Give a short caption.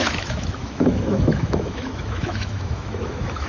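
Paddle strokes in river water: irregular splashing and dripping.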